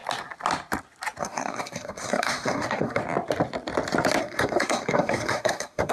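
Stiff clear plastic clamshell package being pried open and handled, crinkling and crackling in a dense run of irregular sharp clicks.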